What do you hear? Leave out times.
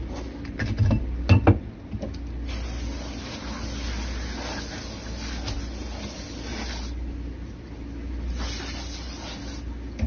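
Aerated live-fish tank bubbling and churning steadily over a low pump hum.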